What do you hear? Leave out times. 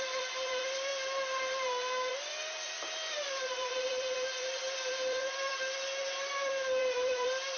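Electric random orbital sander with 220-grit paper running with a steady high whine, rounding over the edges of a board.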